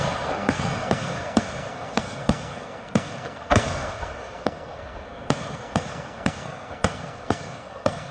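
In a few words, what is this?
fireworks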